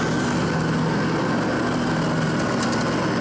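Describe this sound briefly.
Dixie Chopper zero-turn riding mower running loudly and steadily as it drives along, its engine holding an even note.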